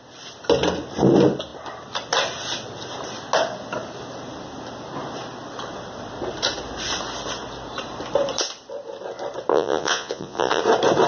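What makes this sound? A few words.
hand saw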